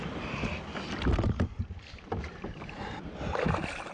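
A paddler climbing out of a plastic sea kayak in shallow water: bumps and knocks against the hull, the loudest about a second in, over rumbling wind on the microphone.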